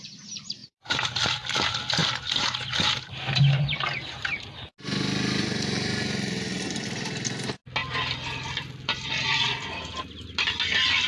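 Cooking-prep handling noises in short edited segments. First come clicks and scrapes of a spoon mixing spices into raw fish pieces in a steel bowl. Then a steady hiss lasting about three seconds as oil goes into the iron kadai, followed by more clicks of a metal spatula against the pan.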